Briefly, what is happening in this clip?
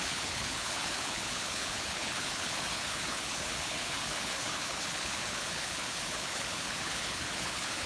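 Large waterfall crashing onto rocks close by, a loud, steady rushing noise.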